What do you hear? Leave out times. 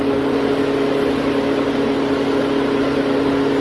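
Steady electric hum: two low, unchanging tones over an even hiss, as from a motor-driven appliance running in the room.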